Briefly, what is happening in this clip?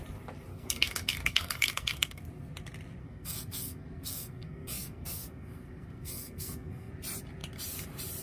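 Aerosol spray paint can spraying in many short hissing bursts, one after another, as a brake caliper is coated.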